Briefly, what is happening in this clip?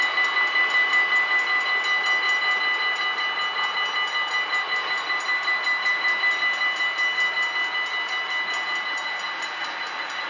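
Mechanical warning bells of a Dutch automatic half-barrier level crossing ringing continuously in fast, even strokes, signalling an approaching train.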